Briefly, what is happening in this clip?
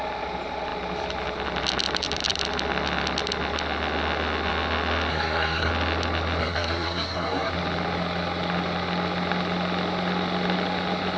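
Go-kart engine running continuously, heard onboard.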